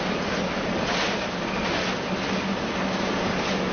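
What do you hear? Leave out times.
Interior running noise of a 1998 Nova Bus RTS-06 city bus on the move: a steady engine and road drone.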